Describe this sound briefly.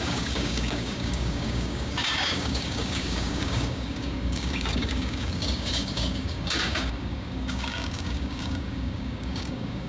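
Commercial kitchen sounds: a steady low hum with scattered clinks and clatter of metal cookware and utensils.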